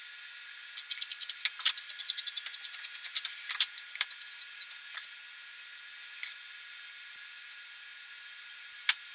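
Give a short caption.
Scissors cutting through shirt fabric in several runs of quick snips, each run ending in a sharper snap, with quiet pauses between runs while the fabric is handled.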